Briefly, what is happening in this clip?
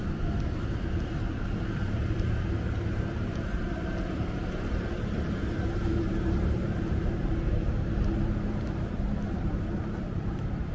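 Steady low rumble of city street ambience and distant traffic.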